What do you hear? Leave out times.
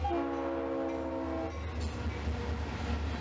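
Two Florida East Coast EMD GP40-2 diesel locomotives leading a freight train, their engines rumbling steadily as the train approaches.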